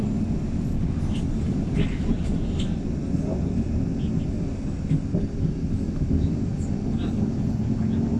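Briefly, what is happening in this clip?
Inside a 2019 MAN 18.310 compressed-natural-gas city bus with a Voith automatic gearbox on the move: a steady low engine and road drone with small clicks and rattles from the body.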